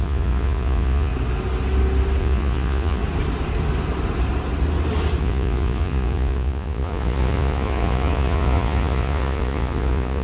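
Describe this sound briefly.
Truck engine running under way, heard from inside the cab as a steady low rumble mixed with road noise.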